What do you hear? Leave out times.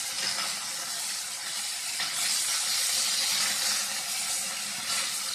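Fish steaks shallow-frying in oil in a non-stick pan: a steady sizzle that swells louder a few times as the pieces are turned over with a wooden spatula.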